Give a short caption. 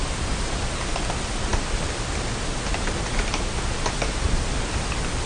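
Scattered, irregular keystrokes on a computer keyboard over a steady hiss.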